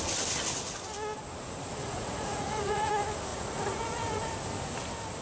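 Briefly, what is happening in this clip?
A flying insect buzzing close by.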